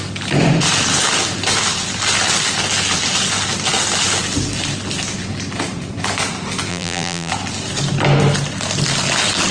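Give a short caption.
Crinkling of a small plastic Lego parts bag being handled and opened.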